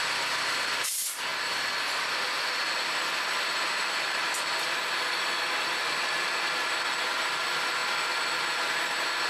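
Milling machine running steadily while an end mill cuts a slot through a small metal block for a knife guard, with a short, louder hiss about half a second in. The machine noise cuts off abruptly near the end.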